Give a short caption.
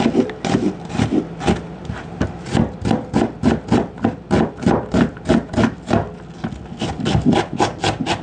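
Chef's knife dicing an onion on a plastic cutting board.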